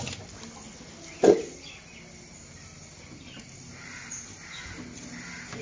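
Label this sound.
cabinet door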